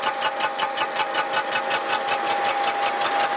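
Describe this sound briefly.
Milling machine's face-milling cutter taking a decking cut across the cast-iron deck of a Willys L-134 engine block, flattening the warped surface. A steady whine with a rapid, even pulsing from the cutter's teeth striking the iron.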